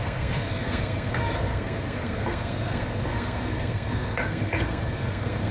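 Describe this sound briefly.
Wooden spoon stirring and tossing chopped beef tripe and meat as it sautés in a stainless steel pot.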